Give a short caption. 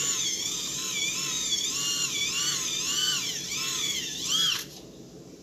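Power drill spinning the shaft of a small synchronous motor used as a generator: a high whine that wavers in pitch.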